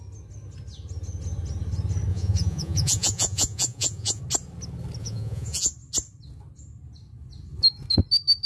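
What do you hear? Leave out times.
A cinereous tit sings three bouts of repeated high whistled phrases.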